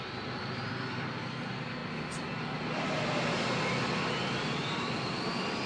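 Old film trailer soundtrack: a jet-like engine whine rising steadily in pitch as the winged 'missile-firing superbike' takes off, growing louder about two and a half seconds in.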